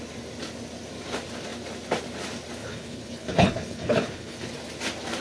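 Vegetables sizzling steadily in oil in an electric skillet, with a scattering of sharp clicks and knocks from kitchen handling, the loudest about three and a half seconds in.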